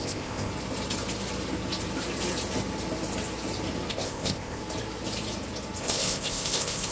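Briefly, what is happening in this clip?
Kitchen tap running into a sink during hand-washing, with scattered light clinks and knocks of dishware.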